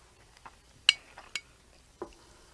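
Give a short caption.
A metal spoon clinking against a small glass bowl of potato soup: a few sharp, separate clinks.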